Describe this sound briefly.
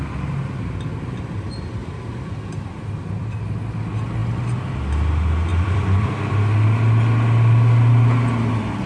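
Road traffic passing close, with the low drone of a heavy diesel cargo truck's engine.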